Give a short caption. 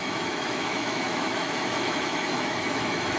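Electric vacuum running steadily off a battery through a power inverter.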